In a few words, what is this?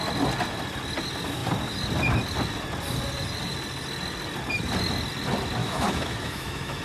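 garbage truck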